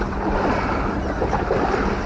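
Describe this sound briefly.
Steady wind noise on the microphone over the sea washing against the rocks, with a few small clicks and knocks from handling a mesh keepnet.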